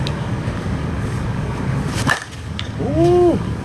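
A slowpitch softball bat striking a pitched softball once, a single sharp crack a little over two seconds in. A moment later a man gives a short rising-and-falling call, over a steady low outdoor rumble.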